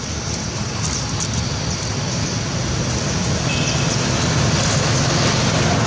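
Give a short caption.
A motor vehicle approaching.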